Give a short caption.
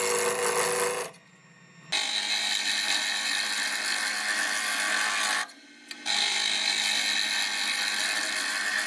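A turning tool cutting a spinning wood blank on a wood lathe, roughing the square blank round, with a continuous scraping, shaving noise.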